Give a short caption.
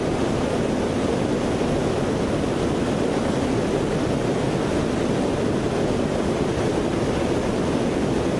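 Steady cabin noise of a C-130 Hercules four-engine turboprop in flight: an even, unbroken rush of engine and airflow noise, heaviest in the low-middle range.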